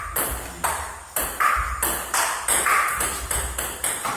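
A table tennis rally: the celluloid ball clicks off paddles and pings on the table, about two sharp hits a second, each with a short ring.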